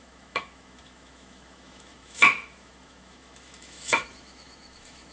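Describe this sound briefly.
Kitchen knife cutting fresh ginger root on a wooden cutting board.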